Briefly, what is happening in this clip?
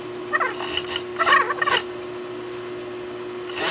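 Wool suit fabric and jacket lining rustling and rubbing as they are handled and slid across a sewing machine table, in irregular clusters with small clicks. A steady hum runs underneath.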